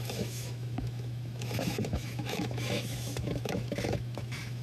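Colored pencil scratching and tapping on paper on a clipboard in short, irregular strokes, with a faint steady low hum beneath.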